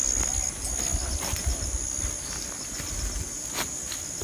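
Steady high-pitched insect trilling, typical of crickets, with low scuffs and rustles of people and a dog moving through crop plants and a few light clicks.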